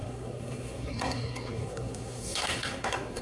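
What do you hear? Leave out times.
Small plastic clicks and taps from hands working a wet label off a disposable camera's plastic body, coming irregularly.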